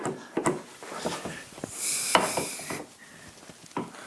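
Plastic top-box mounting plate being shifted on a motorcycle's rear carrier to line up its bolt holes: a few sharp clacks in the first second, a scraping rub around the middle, and a knock at the end as it is pressed down.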